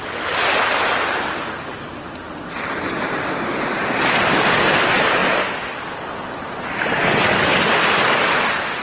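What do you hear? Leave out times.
Small waves breaking and washing up a flat sandy beach.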